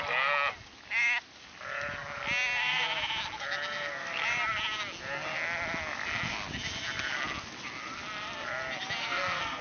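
A flock of sheep bleating, many wavering calls overlapping at different pitches with hardly a pause.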